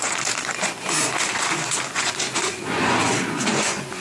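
Rustling and many light clicks from small plastic craft items being handled on a table, with a dull knock about three and a half seconds in.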